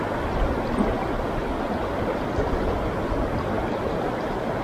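A river running high after rain, its current flowing past close to the microphone: a steady rushing with a low rumble underneath.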